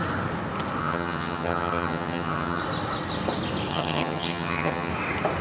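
A small songbird singing a quick run of short chirps that fall in pitch, about three seconds in, over a faint background with scattered soft clicks.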